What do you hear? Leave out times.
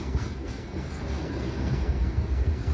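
Freight train cars rolling past at close range, steel wheels on the rail making a steady rumble with rhythmic clacking.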